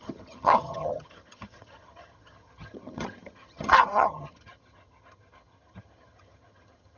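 Heelers (Australian cattle dogs) panting, with two short, loud vocal outbursts about a second and a half and about three and a half seconds in.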